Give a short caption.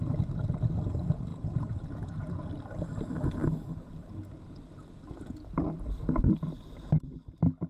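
Muffled water movement heard through an underwater camera housing.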